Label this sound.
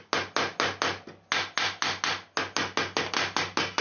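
mallet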